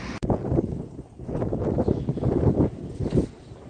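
Wind buffeting an outdoor microphone in irregular low rumbling gusts, after a brief drop-out about half a second in.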